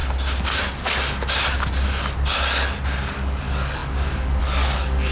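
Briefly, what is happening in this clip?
A man breathing heavily, a series of sharp, airy breaths and sighs at uneven intervals, over a steady low hum.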